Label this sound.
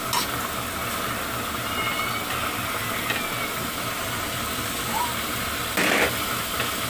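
stir-fry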